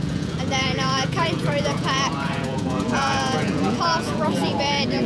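Background voices over a steady, low drone of motocross bike engines running.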